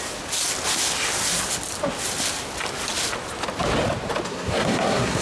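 Irregular rustling, scraping and short knocks from a pop-up camper being folded down by hand, getting louder and fuller about four seconds in.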